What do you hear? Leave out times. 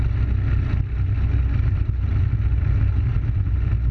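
Briggs & Stratton Animal single-cylinder four-stroke kart engine running at speed, heard from onboard.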